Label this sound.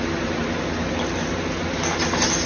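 fishing tackle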